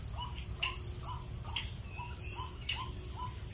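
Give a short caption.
White-breasted waterhen (wak-wak) call played as an mp3 lure.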